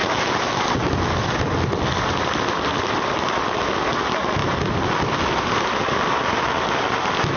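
Fireworks going off in a dense, continuous barrage: a steady wash of crackling and popping with rapid bangs mixed in, no single burst standing out.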